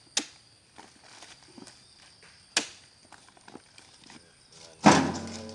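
Two sharp knocks about two and a half seconds apart as a pole-mounted metal spike is driven into an oil palm fresh fruit bunch. Near the end, a loud bang that rings on as the bunch lands in the steel tray of a mechanical wheelbarrow.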